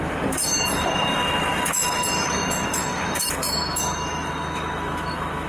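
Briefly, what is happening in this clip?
Metal Buddhist prayer wheel turning with a steady rumble.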